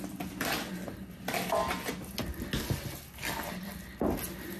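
Thick batter being stirred by hand with a wooden-handled dough hook in a plastic mixing bowl: soft, irregular squishing strokes, with one sharper knock about four seconds in.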